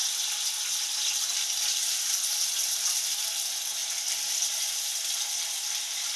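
Diced potatoes sizzling in hot ghee in a kadhai: a steady, loud frying hiss that sets in as the potatoes go into the fat and holds evenly.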